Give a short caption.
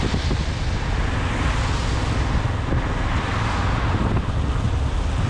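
Wind rushing over a motorcycle-mounted camera's microphone while riding on a wet road, over steady engine and tyre noise.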